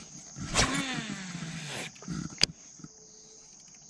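A cast with a baitcasting rod and reel: a swish of the swing, then the reel's spool whirring as line pays out, its pitch falling as the spool slows, and a single sharp click about two and a half seconds in. Insects buzz steadily and high-pitched throughout.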